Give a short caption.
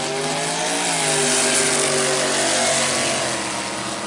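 Camaro drag car's engine rumbling heavily at the starting line.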